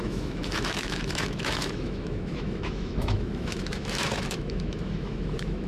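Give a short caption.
A steady low hum with many short rustles and clatters from hands at work: nitrile gloves being pulled on, raw chicken handled out of a plastic crate, and pieces set onto a metal oven rack.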